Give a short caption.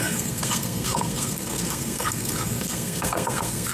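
Cashews and raisins frying in hot ghee in a pan, sizzling steadily.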